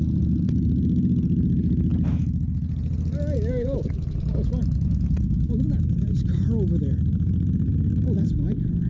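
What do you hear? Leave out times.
Motorcycle engines running with a loud, steady low rumble as the last bikes pull away.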